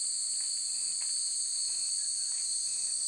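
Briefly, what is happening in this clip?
A chorus of cicadas droning steadily at a high pitch, with faint, scattered clinks of fūrin wind chimes hanging in the tree.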